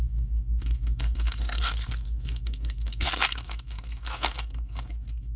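Foil trading-card pack torn open by hand: a run of ragged tearing and wrapper crinkling starting about half a second in and easing off near the end, over a low steady hum.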